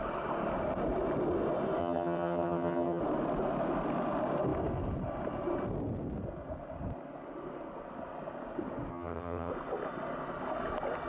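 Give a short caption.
Muffled underwater noise picked up by a submerged action camera: a dense, steady rumble of water.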